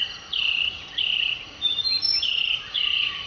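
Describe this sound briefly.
Insect chirping.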